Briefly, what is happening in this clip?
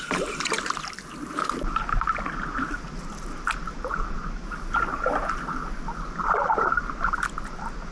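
Kayak paddle strokes in calm, shallow water: the blade dipping, splashing and swirling at irregular intervals.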